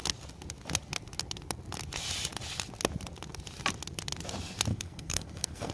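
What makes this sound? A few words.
campfire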